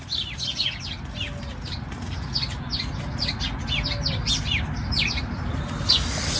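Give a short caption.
Dawn birdsong.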